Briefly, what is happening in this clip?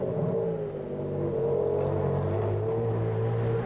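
Porsche Carrera GT's V10 engine running in slow traffic and being revved.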